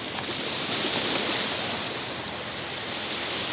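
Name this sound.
waves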